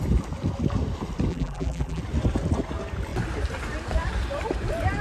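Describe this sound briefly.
Wind buffeting the microphone over open sea, a low uneven rumble, with faint distant voices of people in the water now and then.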